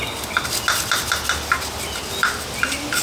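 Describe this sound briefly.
Hand tools scraping, rubbing and clicking against a BMW E92 M3's throttle bodies as built-up gunk is scrubbed out of them. The clicks and squeaks are light and scattered.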